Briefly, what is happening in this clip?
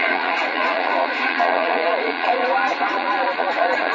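Voices received over a two-way radio through its speaker, thin and narrow in tone and buried in steady static hiss so they are hard to make out.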